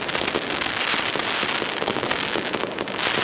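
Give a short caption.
Fireworks going off.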